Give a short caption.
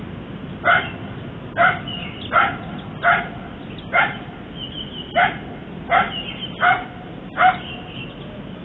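A dog barking in short repeated barks mixed with zebra doves calling in trilling coos.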